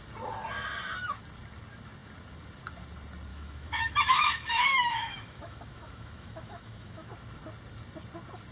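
Rooster crowing once, a loud cock-a-doodle-doo about three and a half seconds in that lasts under two seconds, its last note falling in pitch. A shorter, quieter chicken call comes about half a second in, and soft clucking follows the crow.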